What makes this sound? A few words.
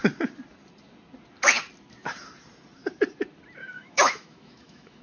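pet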